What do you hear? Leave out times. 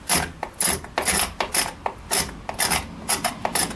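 A hand tool scraping on the wooden window frame in short strokes.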